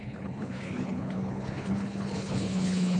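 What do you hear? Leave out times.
A car approaching, its engine a steady low hum that grows gradually louder.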